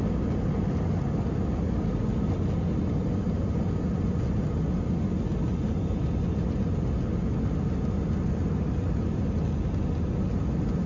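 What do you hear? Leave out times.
Airbus A320 cabin on the takeoff roll and climb-out, heard from a window seat over the wing: a steady, loud rumble of the jet engines at takeoff power.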